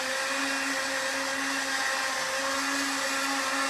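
A steady whir from a running electric motor, with a constant hum and no change in speed.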